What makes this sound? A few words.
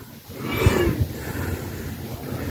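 animal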